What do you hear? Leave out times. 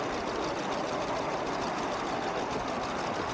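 Miniature ride-on steam locomotive hauling a passenger car, running steadily with a rapid, even clatter of exhaust beats and wheels on the track.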